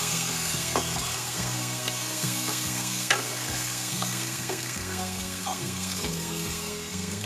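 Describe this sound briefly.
Raw beef pieces sizzling in hot oil with fried onions in a pot while a spatula stirs them, with scattered clicks and scrapes against the pot.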